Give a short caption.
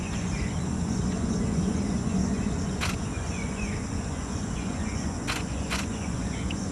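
Outdoor natural ambience.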